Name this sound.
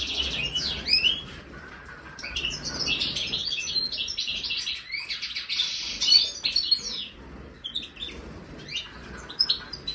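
goldfinch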